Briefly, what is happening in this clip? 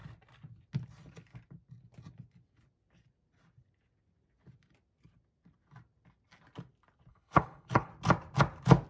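Kitchen knife mincing green bell peppers on a wooden cutting board: a rhythm of sharp knife strikes against the board.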